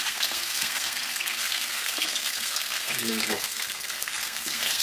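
A tuna patty sizzles in hot oil in a frying pan, a steady hiss with fine crackles. A short burst of a voice comes about three seconds in.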